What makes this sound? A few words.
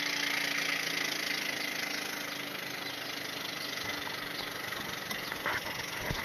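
boat engine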